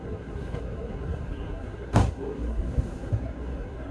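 A steady low rumble, with one sharp knock about two seconds in.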